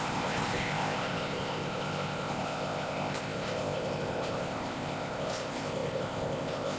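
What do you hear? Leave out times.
Pesa Gama 111Ed electric locomotive hauling a train of loaded coal wagons approaches and passes, growing steadily louder, with a steady humming tone from the locomotive.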